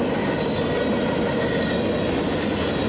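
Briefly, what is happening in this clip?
Freight train passing at a grade crossing: a loud, steady rumble of freight cars rolling on the rails, with clickety-clack of the wheels over the rail joints.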